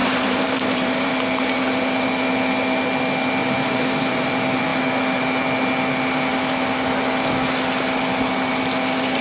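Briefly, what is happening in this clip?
A steady mechanical hum with a fixed low tone, over which thin wire clicks and rustles as it is wrapped and twisted by hand around a stainless steel pipe flange.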